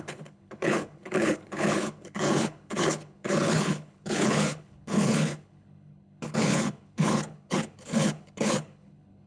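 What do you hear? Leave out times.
Thick freezer frost being scraped off the freezer wall with a small hand tool.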